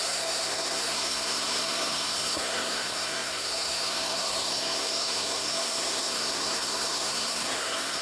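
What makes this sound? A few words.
spot cleaner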